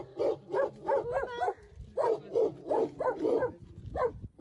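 Dog barking over and over in quick runs of short, sharp barks, about three a second, with a brief pause about two seconds in and two more barks near the end.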